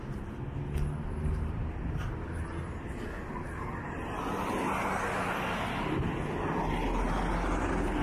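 Street traffic: cars driving along the road, the noise of engines and tyres swelling over the second half as a car comes closer, with a low rumble in the last couple of seconds.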